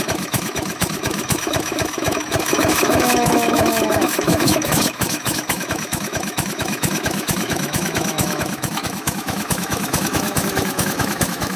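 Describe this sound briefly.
Old single-cylinder 'BEST' stationary kerosene engine (Sekiya Nōki, Matsuyama) running steadily with a fast, even beat.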